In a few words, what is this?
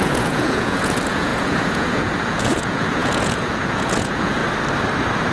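RC plane motor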